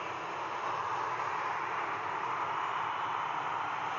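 Boeing 737-800's CFM56 jet engines running as the airliner rolls slowly along the runway: a steady, loud rushing whine that grows a little louder about a second in.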